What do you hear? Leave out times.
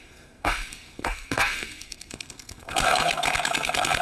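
A few separate sharp pops.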